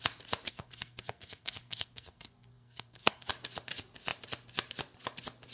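A tarot deck being shuffled by hand, the cards snapping and rustling in a quick, uneven run of clicks that thins out briefly about halfway through.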